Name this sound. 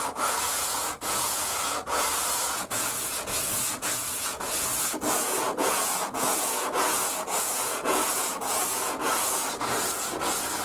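sandpaper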